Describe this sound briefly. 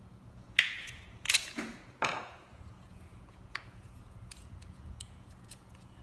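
Sharp plastic clicks and snaps from a flip key fob's case being pried apart with a flat screwdriver.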